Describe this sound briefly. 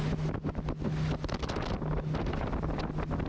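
Motorboat under way: its engine holds a steady low hum beneath heavy wind buffeting on the microphone.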